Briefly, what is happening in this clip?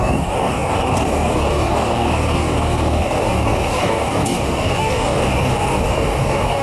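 Engine of a tracked rice-hauling carrier running steadily under load as the crawler climbs steel ramps onto a boat, with a few sharp clanks.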